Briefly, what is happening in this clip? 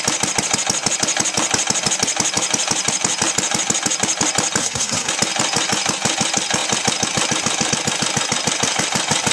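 Old cast-iron Briggs & Stratton single-cylinder four-stroke engine with a glass head, running on natural gas, its firing strokes coming in a rapid, even beat.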